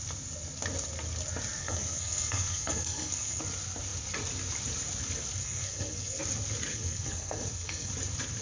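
Chopped ginger and garlic sizzling in hot coconut oil in a clay pot, with a steady hiss and frequent sharp pops and crackles, as a wooden spoon stirs them.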